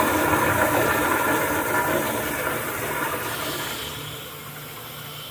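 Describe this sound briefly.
Kohler Kingston wall-hung toilet flushing through its flushometer valve.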